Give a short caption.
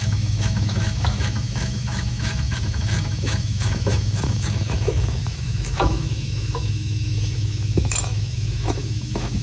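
Hand ratchet wrench clicking in short runs as a bolt under the car is turned.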